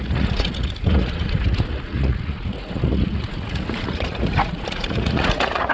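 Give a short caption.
Mountain bike riding down a dirt singletrack: a loud steady rush of wind on the microphone mixed with tyre noise and the bike's rattling.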